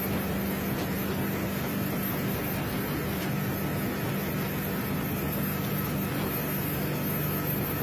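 River speedboat engines running flat out, a loud steady drone over the rush of water from the hulls.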